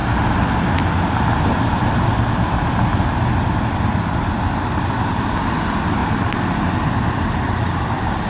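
Steady road vehicle noise, engines and tyres humming along a city street, with a faint click about six seconds in.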